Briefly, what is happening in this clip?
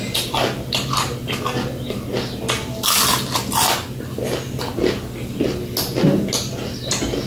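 Close-up crunching and chewing of crispy deep-fried chicken skin: sharp crackly bites come in clusters, with quieter wet chewing between.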